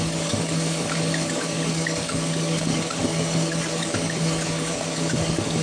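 Homemade box shredder with a power tool spinning a blade, running steadily with a constant hum and hiss, while a plastic toy apple tumbles against the blade and the box walls, making light irregular knocks.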